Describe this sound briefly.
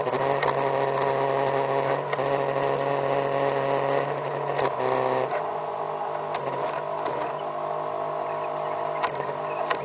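Catamaran engine running steadily at low speed during docking.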